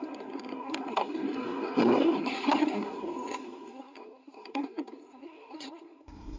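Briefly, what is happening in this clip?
Dashcam traffic audio.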